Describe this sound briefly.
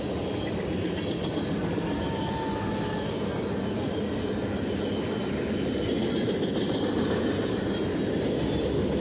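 CSX freight train's open-top gondola cars rolling past: a steady rumble and rattle of steel wheels on rail.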